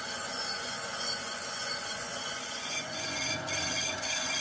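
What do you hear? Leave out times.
Crankshaft grinding machine grinding a crankshaft journal under a coolant stream: a steady machine hum with grinding hiss and a thin whine.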